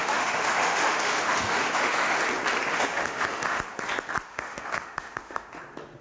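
Audience applauding: a full burst of clapping that thins after about three seconds into scattered single claps and dies away near the end.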